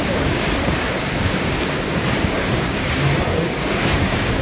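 Steady wind buffeting the microphone, mixed with water rushing past a boat out on the river.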